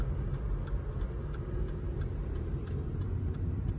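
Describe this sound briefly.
A car driving, heard from inside the cabin: a steady low rumble of engine and tyre noise, with a light, regular ticking over it.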